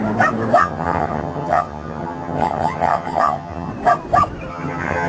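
Dog barking in short, high yips, about a dozen in quick bursts of two to four, excited barking while running an agility course.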